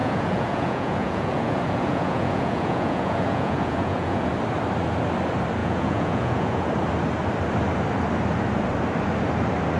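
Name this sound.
rushing water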